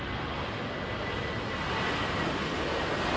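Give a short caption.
Jet engines of a Boeing 777-300ER running during its landing rollout, the noise slowly easing.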